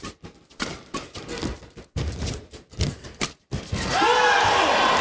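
A fast badminton rally in a large hall: a quick irregular string of sharp racket-on-shuttlecock hits and court footwork. About three and a half seconds in, the rally ends and a crowd shouts and cheers for about a second and a half as the point is won.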